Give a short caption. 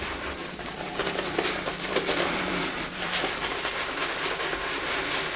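Shaving brush working Cella shaving soap lather onto a stubbled face: a continuous wet swishing and rubbing of the bristles.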